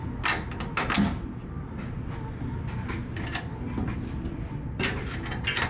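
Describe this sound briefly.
Irregular metal clinks and knocks of bolts and hand tools being handled.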